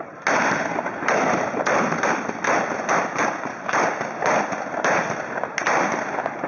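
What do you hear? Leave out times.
Trabucs (Catalan blunderbusses) fired in quick succession down a long line of shooters.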